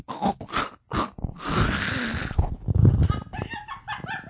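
A person making goofy noises with their voice: several sharp bursts, a long hissing breath, a deep low sound about three seconds in, then short, high warbling cackles toward the end.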